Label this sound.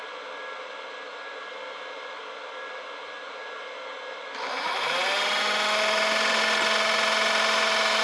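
model log loader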